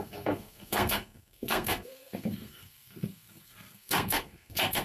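Nail gun firing nails into a pine trim board four times, each shot a quick double snap.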